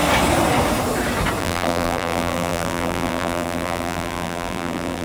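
Hunslet Austerity 0-6-0 saddle-tank steam locomotive moving slowly in reverse, with steam hissing and a few clicks from its running gear on the rails. It gets steadily quieter as the locomotive draws away.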